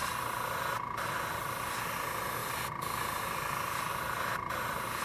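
Airbrush spraying paint: a steady hiss of air with a thin whistling tone, the hiss thinning briefly three times.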